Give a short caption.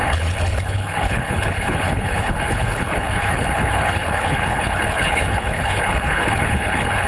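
Steady wind rush on a GoPro camera riding on a road bike at speed, with road noise from the tyres on asphalt beneath it.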